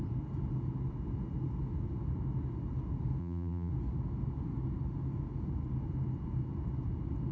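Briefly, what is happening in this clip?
Steady low drone inside the cabin of a Boeing 737-800 on descent, heard from a window seat over the wing: the noise of its CFM56-7B engines and the airflow, even and unbroken.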